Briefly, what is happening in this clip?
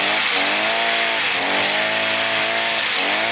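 Straus (Goodluck GL 4300) two-stroke brush cutter engine running at high revs while cutting grass.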